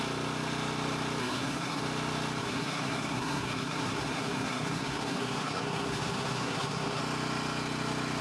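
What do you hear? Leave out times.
Sportsman 4000LP portable generator's single-cylinder engine running steadily under test.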